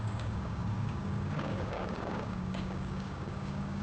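Colour guard flag swung through the air, its fabric giving a whoosh about one and a half seconds in, with a few light clicks over a steady low hum.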